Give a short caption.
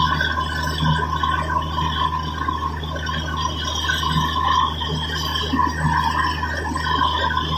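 Borewell drilling rig running steadily with a constant low hum, while water and rock slurry gush and splash out of the bore around the turning drill pipe: the bore has struck water.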